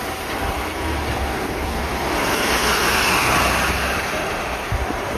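A vehicle driving past on a city street: its tyre and engine noise swells to a peak two and a half to three and a half seconds in, then fades, over a low rumble throughout.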